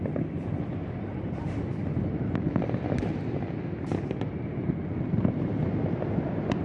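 Fireworks going off in the distance all over a city: a dense, continuous crackle of pops and bangs, with a sharper crack standing out every second or so.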